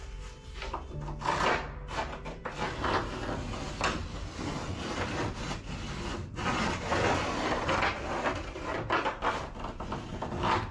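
Wood rubbing and scraping as a pencil marks and a hand works the plywood bulkhead against the wooden kayak hull, in irregular rough strokes with a few sharper knocks.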